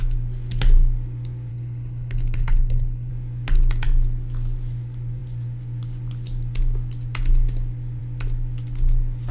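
Computer keyboard typing: irregular keystrokes, some in quick clusters, as a six-digit trading password is entered. A steady low hum runs underneath.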